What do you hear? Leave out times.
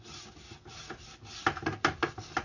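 Brass wire brush scrubbing a greasy engine part in a bucket of degreaser solution: irregular scratchy strokes of bristles on metal.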